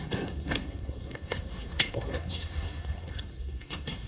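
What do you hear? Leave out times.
Hoof-trimming tools cutting a goat's hoof horn: a scatter of short, sharp clicks and snips at irregular intervals.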